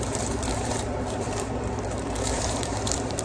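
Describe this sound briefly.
Plastic bread bag crinkling as it is opened and handled and slices are pulled out.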